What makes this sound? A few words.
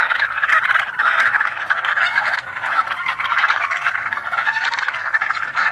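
turkey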